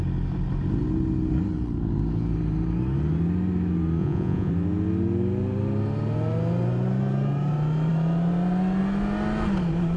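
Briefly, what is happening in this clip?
2020 Yamaha YZF-R6's inline-four engine under way.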